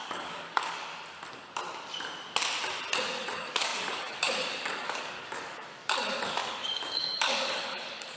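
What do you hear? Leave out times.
Table tennis rallies: the ball clicking off rackets and bouncing on the table in quick exchanges, point after point.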